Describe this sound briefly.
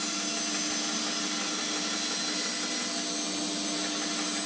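Lumberjack BS305 12-inch band saw running, its blade cutting through plywood as the board is turned round on a circle-cutting jig, with dust extraction running.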